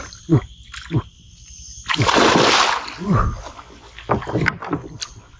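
Water splashing hard for most of a second about one and a half seconds in, with shorter sounds falling in pitch before and after it, as a hooked snakehead thrashes at the swamp surface. Insects keep up a steady high shrill behind.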